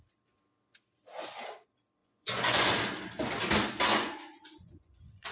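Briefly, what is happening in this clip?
Kitchen oven being shut.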